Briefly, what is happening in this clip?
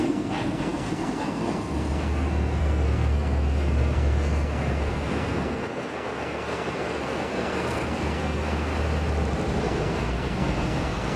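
Heavy diesel trucks passing one after another, engines running under load with tyre noise on the road.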